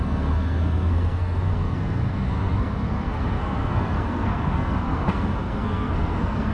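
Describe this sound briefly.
Night-time city traffic circling a busy roundabout.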